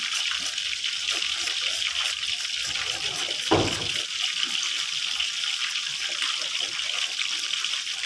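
A kitchen knife cuts on a wooden chopping board, making faint repeated taps over a steady hiss. There is a single louder knock about three and a half seconds in.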